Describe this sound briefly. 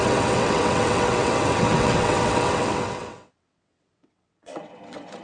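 Belt grinder running with a steel axe head ground against the belt, a steady noise with a constant hum.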